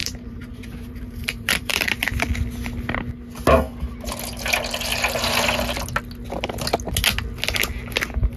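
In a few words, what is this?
pouring liquid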